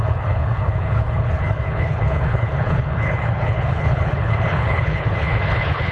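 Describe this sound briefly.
Boeing 737-800's CFM56-7B turbofan engines at takeoff thrust during the takeoff roll: a steady whine over a deep roar.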